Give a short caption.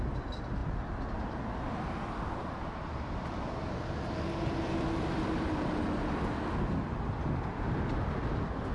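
Road traffic passing close by: cars, pickups and a semi-truck going by with engine and tyre noise.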